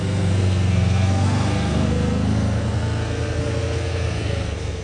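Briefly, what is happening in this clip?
Road vehicles passing.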